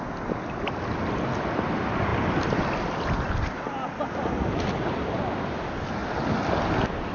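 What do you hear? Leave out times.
Surf washing and water lapping close to the microphone, with wind on the mic, swelling and easing.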